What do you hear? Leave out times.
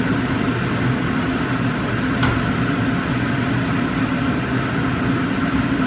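Steady fan-like hum with a low drone, as from a kitchen range hood's exhaust fan running over a gas burner.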